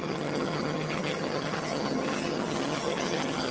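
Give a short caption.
Large hydraulic forging press and its hydraulics running under load as it squeezes a red-hot steel forging: a steady industrial din with a whining tone that comes and goes several times.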